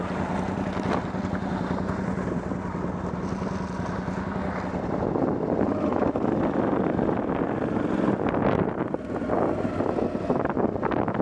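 Motorcycle engine idling steadily, then pulling away and riding along a rough dirt track: engine, tyre rumble and wind buffeting the microphone, with a few sharp knocks from bumps in the second half.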